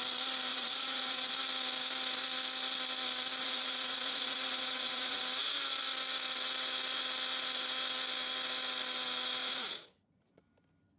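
Personal single-serve cup blender running at full speed, blending frozen peach pieces and protein powder into a shake: a loud, steady motor whine that dips slightly about five and a half seconds in and cuts off about nine and a half seconds in.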